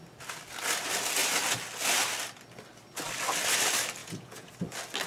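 Rustling and crinkling of packaging as a mailed subscription box is unpacked, in several bursts, with a few light taps near the end.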